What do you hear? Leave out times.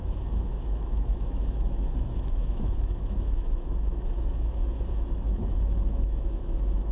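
A car driving on a wet road, heard from inside the cabin: a steady, deep rumble of engine and tyre noise with no change in pace.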